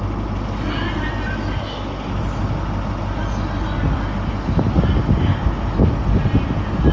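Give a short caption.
Class 43 HST power car's MTU diesel engine idling at the platform, a steady low hum.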